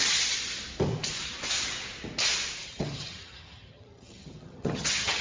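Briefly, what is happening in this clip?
Shaolin dao broadsword with a red sash swung through the air in a form.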